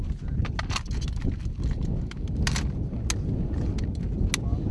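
Sharp metal clicks and clacks of a belt-fed machine gun's parts being handled and fitted, about ten irregular clicks over a steady low rumble.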